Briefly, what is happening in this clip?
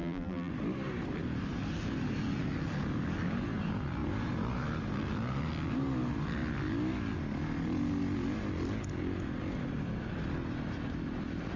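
Motocross dirt bike engine racing.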